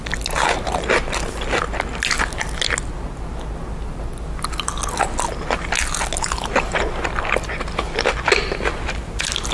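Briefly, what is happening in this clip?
Close-miked biting and chewing of a toasted grilled cheese sandwich and Cheez-It crackers dipped in tomato soup: many crisp crunches, with quieter chewing between them.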